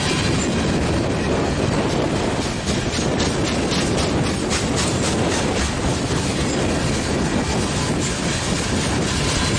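Steel wheels of a long freight train of coal hopper cars rolling past at speed: a steady rumble and rattle of the cars on the rails. In the middle there is a run of even clickety-clack as trucks cross a rail joint.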